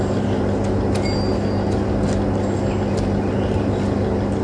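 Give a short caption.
A steady low electrical hum, with a few faint, scattered clicks and taps from small chainsaw parts being handled.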